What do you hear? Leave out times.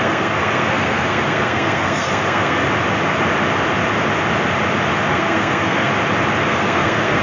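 Heavy rain hissing steadily, with a stationary diesel locomotive's engine running underneath.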